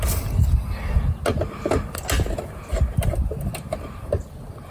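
Scattered sharp clicks and taps of wire and hand tools against the metal terminal lugs of an AC disconnect box as the conductors are worked into place, the loudest click a little past two seconds in, over a low rumble.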